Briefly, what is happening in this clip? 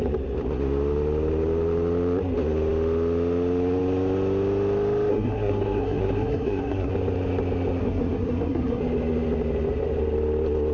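Kawasaki Z900RS inline-four running through a Misty Kintaro short aftermarket exhaust as the bike is ridden. The engine note climbs and drops in pitch several times, with a few sudden breaks where the rider changes gear.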